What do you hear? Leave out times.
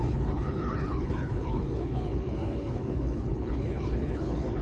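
Steady cabin roar of an Airbus A320neo airliner on descent: engine and airflow noise heard from a window seat beside the engine.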